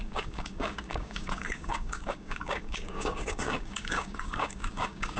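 Close-miked chewing of raw scallop sashimi: quick, irregular wet clicks from the mouth, several a second.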